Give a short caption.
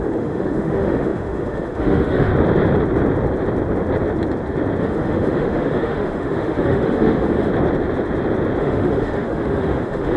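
Mountain bike riding fast over dirt singletrack.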